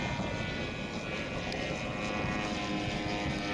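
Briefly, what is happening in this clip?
Propeller and motor of a radio-controlled scale Cessna 150 model in flight, droning steadily with a pitched hum.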